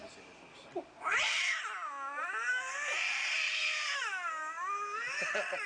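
A man imitating a cat's caterwaul: one long, loud, drawn-out yowl that swoops up and down in pitch, with laughter breaking in near the end.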